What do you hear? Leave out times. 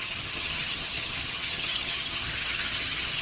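Salmon fillet sizzling in butter in a frying pan.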